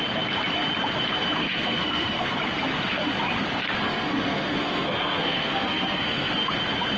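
Shallow stream trickling, with a few small splashes as hands dip into the water.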